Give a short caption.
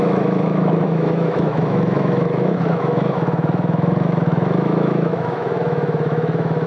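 Motorcycle engine running steadily at low speed on a rough stone track.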